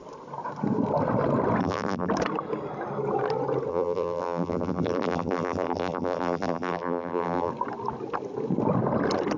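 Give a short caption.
Scuba diver's exhaled bubbles from a regulator underwater.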